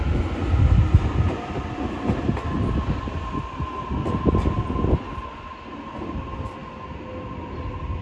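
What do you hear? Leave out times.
Tokyu 2020 series electric train pulling out of a station.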